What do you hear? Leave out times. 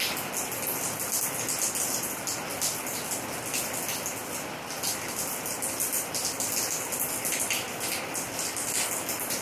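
Heavy rain falling steadily: an even hiss with frequent sharp ticks of drops landing close by.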